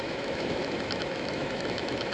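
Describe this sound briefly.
Buell 1125R V-twin motorcycle cruising at a steady speed, its engine hum mixed with constant wind rush and tyre noise, heard from a camera mounted on the bike.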